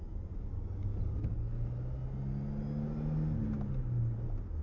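Pickup truck's engine heard from inside the cab, a low rumble with a pitched drone that rises as the truck accelerates and then drops back near the end.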